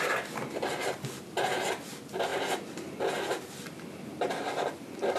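Black felt-tip markers scratching faintly on paper in a series of short strokes, drawing small circles one after another.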